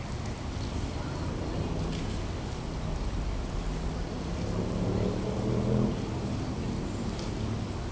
Berlin Wall of Sound, Schlosspark Babelsberg, Lankestrasse 120909
Potsdam, Germany